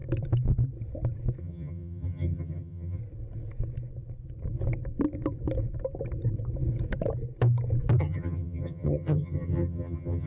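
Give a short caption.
Underwater camera housing rubbing and knocking against a diver's suit and gear, giving a low rumble that swells in bursts and many scattered clicks and knocks.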